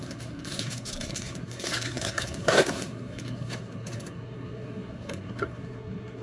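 Crinkling and crackling of a foil booster-pack wrapper being handled, loudest about two and a half seconds in, then a few light clicks of trading cards being picked up.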